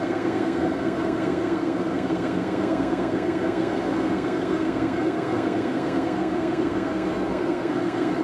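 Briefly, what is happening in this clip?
Interior sound of a Toyama Chihō Railway 0600-series (Portram) low-floor tram: a steady hum with several held tones over a rough rumble, with no change in pitch or loudness.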